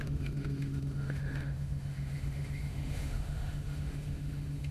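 Paddleboard afloat on calm water: faint water noise and a few small knocks against the board, under a steady low hum.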